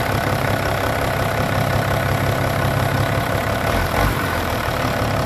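Farm tractor's diesel engine running steadily in first gear, with a low bump about four seconds in.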